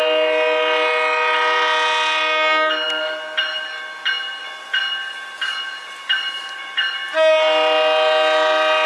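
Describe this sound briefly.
Grade-crossing warning bells ringing with regular strikes as an approaching MBTA commuter train draws near.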